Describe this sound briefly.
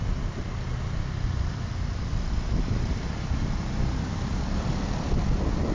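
Steady low rumble of a Honda Vario 125 single-cylinder scooter ridden slowly through traffic, mixed with wind buffeting the microphone.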